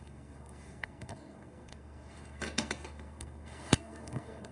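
Cheese bread being handled from its cardboard box and bitten into at a glass tabletop: scattered light knocks and clinks, a small cluster near three seconds in, and one sharp click, the loudest, about four seconds in.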